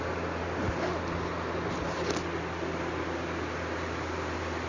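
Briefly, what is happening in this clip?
Steady low machine hum with air noise, as from a running room fan or air conditioner, broken by a few brief clicks and knocks.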